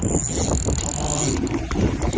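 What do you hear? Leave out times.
Ultralight fishing reel working against a hooked grass carp: its drag and gears click and whir.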